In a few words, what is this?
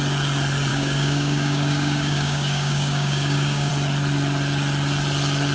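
truck engine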